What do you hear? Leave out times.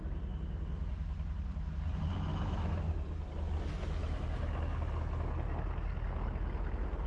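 1999 GMC K3500 pickup truck's engine running while pushing snow with a Fisher plow.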